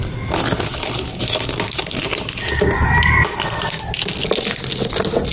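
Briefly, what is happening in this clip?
Crinkling and small clicks of hands handling a clear plastic box of foil-wrapped Ferrero Rocher chocolates.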